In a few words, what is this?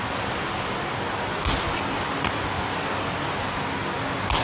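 takraw ball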